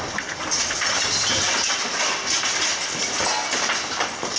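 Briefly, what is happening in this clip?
Low hum of a demolition excavator's diesel engine.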